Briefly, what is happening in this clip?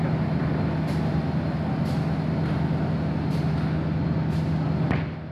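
Plywood sanding machine running with a steady hum. A few short rushing surges of noise break in, about five in all, as sheets are worked through it.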